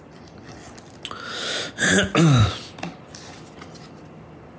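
A man clears his throat about two seconds in: a rasping breath, then a short voiced grunt falling in pitch. Faint ticks of a plastic card top loader being handled lie around it.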